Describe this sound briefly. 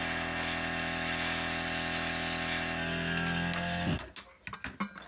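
Airbrush spraying with a steady air hiss over the hum of its small compressor motor.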